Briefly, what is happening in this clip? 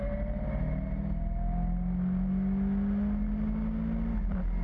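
Mazda RX-7 rotary engine in a Caterham Seven pulling hard, its note climbing and dropping with each gear change.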